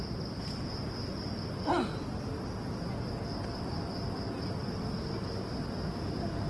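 Steady high-pitched insect chorus over faint outdoor hiss, with one short call sliding down in pitch about one and a half seconds in.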